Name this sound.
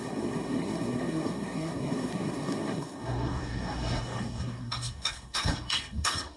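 humidifier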